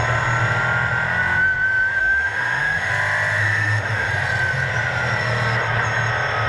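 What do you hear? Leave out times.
Sportsman-class oval race car's engine heard from inside the car at racing speed.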